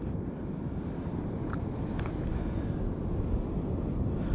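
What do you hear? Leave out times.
Wind buffeting the microphone in a steady low rumble over open-ocean water, with a few sharp clicks or knocks scattered through it.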